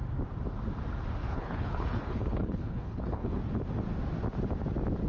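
Wind buffeting the microphone of a camera on a moving vehicle, over a steady low rumble of engine and road noise.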